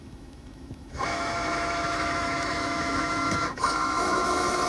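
Cricut vinyl cutting machine starting up about a second in and running with a steady motor whine as it cuts a vinyl stencil, with a brief break just before four seconds in.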